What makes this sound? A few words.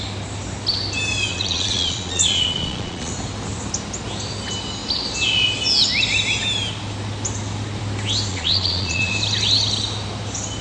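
songbird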